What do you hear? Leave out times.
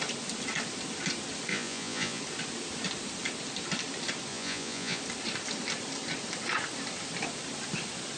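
A cat chewing, with quiet, irregular crisp crunches and a few louder cracks scattered through.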